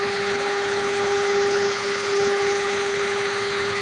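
CNC engraving machine spindle running at high speed, its engraving bit cutting letters into a wood board: a steady high whine over an even hiss that holds constant throughout.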